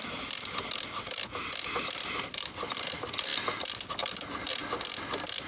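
Hand socket ratchet clicking in short quick strokes, about three a second, as it backs out a throttle body mounting bolt.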